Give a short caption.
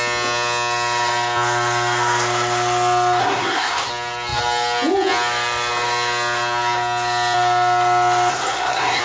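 Electric hair clipper with a number-one guard buzzing steadily as it cuts hair on the side of the head.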